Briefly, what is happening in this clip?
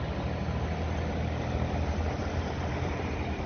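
Vehicles driving past on a wet cobbled lane, engines running with a steady low tone and tyre noise over the cobbles.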